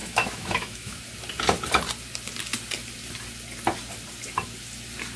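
Food frying faintly in a skillet on the stove, with scattered light clicks and knocks as kitchen utensils are handled.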